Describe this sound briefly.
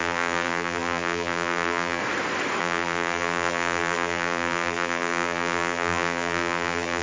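River rapids: fast, silty water rushing over rocks in a steady, unbroken rush.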